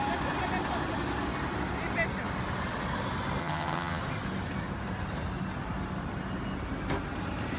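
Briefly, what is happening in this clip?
City street traffic.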